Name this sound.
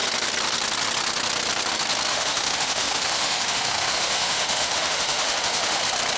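dragster engine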